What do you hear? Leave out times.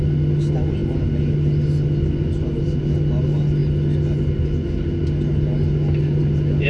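Steady cabin drone of a Boeing 737-800 parked at the gate: a constant low hum with a faint, steady high-pitched whine over it.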